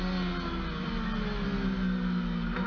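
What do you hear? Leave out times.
Legends race car's 1250 cc Yamaha motorcycle engine at racing speed, heard from inside the cockpit.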